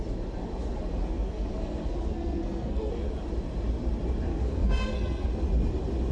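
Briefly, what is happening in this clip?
Hong Kong double-deck electric tram pulling away and running on street track, heard from on board: a low rumble of wheels and motor that grows louder as it gathers speed.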